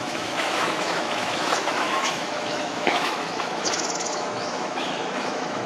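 Dry fallen leaves crackling and rustling as a baby monkey moves over them, with a few short faint chirps. A brief fast rattle of high clicks about four seconds in.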